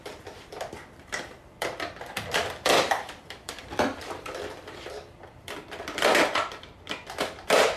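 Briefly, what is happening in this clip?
Plastic clicks and clacks of a foam-dart toy blaster being handled and worked, in irregular clusters of sharp snaps.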